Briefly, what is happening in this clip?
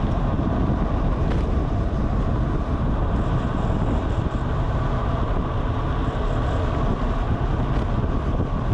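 Steady, loud rush of wind buffeting the microphone of a camera riding on a bicycle descending at speed.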